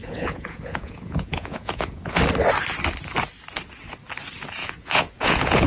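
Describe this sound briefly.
Irregular rustling and crinkling in short bursts, with a few soft knocks.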